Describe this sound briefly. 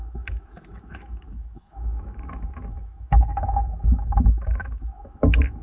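Muffled underwater sound picked up through a camera's waterproof housing in shallow water.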